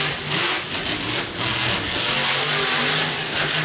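Grave Digger monster truck's supercharged V8 engine running hard under varying throttle, its pitch rising and falling as the truck drives and jumps on the dirt.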